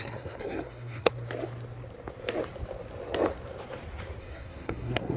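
Skateboard rolling over smooth polished concrete, with four sharp clicks spaced about a second apart, under a low steady hum that stops about one and a half seconds in.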